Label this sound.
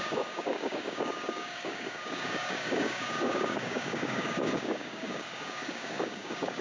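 wood chipper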